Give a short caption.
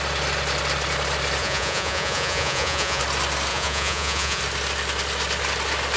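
John Deere tractor's diesel engine running steadily under load while it drives a front-mounted Vasundhra Super reaper cutting ripe paddy.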